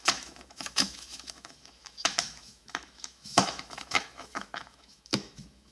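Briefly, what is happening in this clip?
Battle Spirits trading cards being flipped one after another in the hands, their edges giving irregular sharp clicks and snaps.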